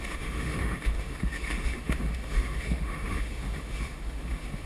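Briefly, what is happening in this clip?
Footsteps and scattered knocks on wooden steps, with a low, uneven rumble of handling noise from a handheld camera being carried.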